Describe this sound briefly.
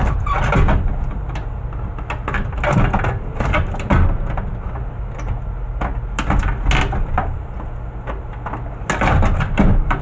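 Irregular clicks, snaps and knocks of plastic and metal parts as a VHS player's innards are pulled apart by hand and its wires snipped with side cutters.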